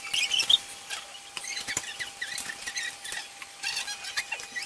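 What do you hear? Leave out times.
People eating cooked sea snails: squeaky sucking and slurping as the meat is drawn from the shells, with light clicks of shells and utensils.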